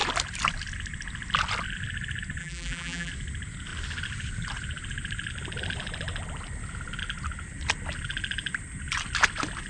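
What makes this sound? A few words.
frog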